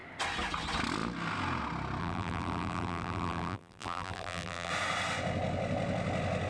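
Diesel pickup engines running through 5-inch exhausts. One starts about half a second in and settles into a loud idle; after a brief break near the middle, another loud diesel idle follows.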